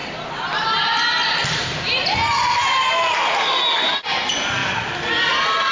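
Volleyball match sound in a reverberant gym: players shouting and calling over the ball being hit and sneakers squeaking on the hardwood floor. There is a brief sudden dropout about four seconds in, where the footage is spliced.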